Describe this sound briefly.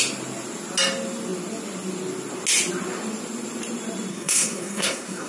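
A dry cinnamon stick snapped by hand into small pieces: about seven short, sharp cracks at irregular intervals.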